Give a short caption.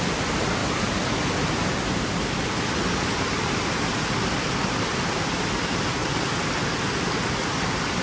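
Steady rushing of a small creek spilling over rocks.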